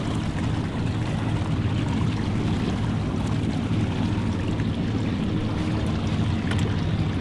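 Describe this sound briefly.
A boat engine running steadily with a low hum, with water sloshing around the hull.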